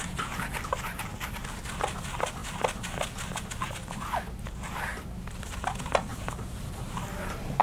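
Whiteboard eraser rubbed over a whiteboard in short back-and-forth strokes, with squeaky scrubbing sounds. A couple of sharper, louder knocks come near the end.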